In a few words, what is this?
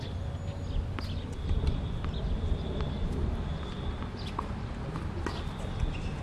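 tennis ball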